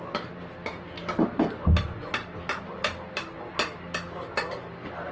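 Chopsticks clicking against a small rice bowl held up to the mouth while eating from it: a quick run of sharp taps, about three a second, with one duller knock about two seconds in.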